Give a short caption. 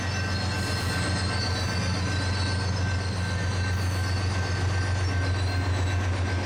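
Amtrak California bilevel passenger cars rolling past close by, a steady loud rumble of wheels on rail with a continuous low hum.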